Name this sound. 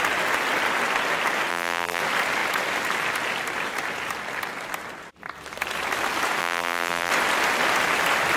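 applause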